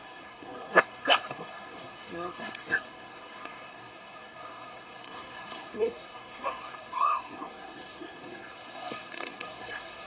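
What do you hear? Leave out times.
Young dogs play-fighting, giving scattered short yips and whimpers.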